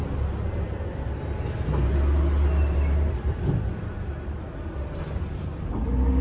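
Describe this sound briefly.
Ride inside a 2006 NABI 40-LFW bus with a Cummins Westport C Gas Plus CNG engine and Allison B400R transmission.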